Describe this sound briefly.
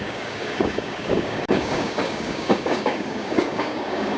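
Passenger train coach running along the track, its wheels clicking and clattering irregularly over the rails under a steady rushing noise.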